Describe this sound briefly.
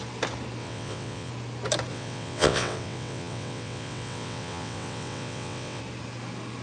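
A metal door is worked open by its knob, with several sharp clicks and knocks.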